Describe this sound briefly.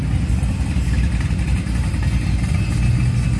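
Car engine and traffic noise: a steady low rumble of vehicles moving slowly.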